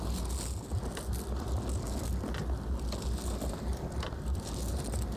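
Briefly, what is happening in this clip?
A kedge anchor chain being paid out by hand over a boat's stern, giving a few scattered sharp clinks. Steady wind rumble on the microphone runs underneath.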